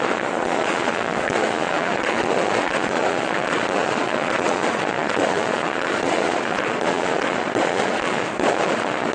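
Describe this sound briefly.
Black Cat Solar Eclipse consumer firework cake firing without a break: shot after shot launching and bursting, with many sharp reports over a constant dense hiss.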